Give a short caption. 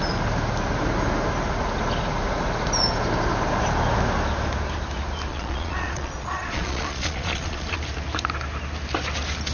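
A long-haired sighthound panting, over a low steady rumble.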